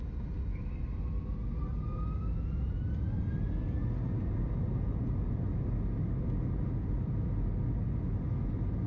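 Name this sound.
jet engine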